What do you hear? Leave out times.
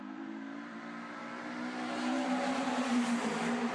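Renault Clio 182's 2.0-litre four-cylinder engine accelerating hard through the gears, its pitch climbing in steps, with loud intake noise from an open cone-filter induction kit.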